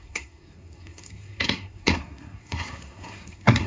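A handful of light, separate clicks and knocks from a ring binder and stationery being handled and moved on a wooden table.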